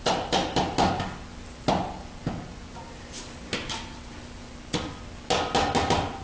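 Brick trowel tapping freshly laid bricks down into their mortar bed to bring the course level, a series of irregular sharp knocks, some in quick runs of three or four.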